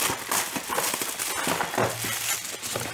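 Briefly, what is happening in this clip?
Plastic shrink wrap being torn and peeled off a 2020 Panini Prizm football card box: irregular crinkling and rustling with scattered sharp clicks and scrapes.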